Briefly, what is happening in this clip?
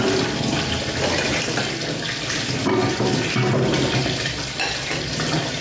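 Tap water pouring steadily into a large plastic basin, with splashing as dishes are rinsed and a few clanks as aluminium pots and plates are set into a plastic dish basket.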